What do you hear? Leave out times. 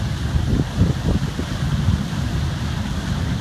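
Steady outdoor background noise with wind rumbling on the microphone.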